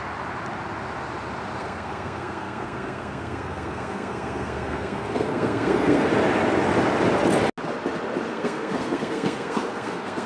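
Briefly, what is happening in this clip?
Passenger train passing close by.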